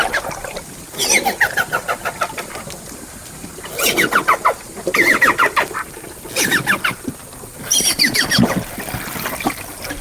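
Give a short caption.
Amazon river dolphin (boto, pink river dolphin) calling: about six bouts of rapid pulsed clicks, each sweeping down in pitch, with a steady faint hiss between them.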